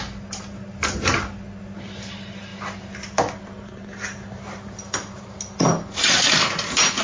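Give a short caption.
Cordless drill-driver running in repeated short bursts while the rear wheel of an electric scooter is unfastened, with tool clicks and knocks between the bursts. A steady low hum runs under it.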